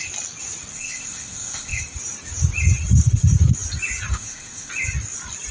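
Outdoor grassland ambience: a steady high insect hum with short chirps repeating every half-second or so, and a low rumbling burst about two and a half seconds in. The peacock itself does not call.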